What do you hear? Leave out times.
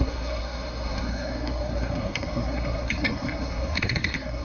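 Steady electrical hum with many overtones, unchanging throughout, with a few sharp clicks and a short scrape from hands working the wiring inside a metal electrical disconnect box.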